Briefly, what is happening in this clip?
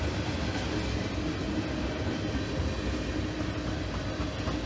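Tank cars of a long CSX freight train rolling past, with steel wheels clicking over the rail joints in a steady clatter.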